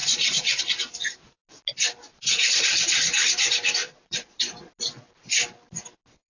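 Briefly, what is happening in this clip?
Felt-tip Sharpie marker scribbling back and forth on paper while colouring in.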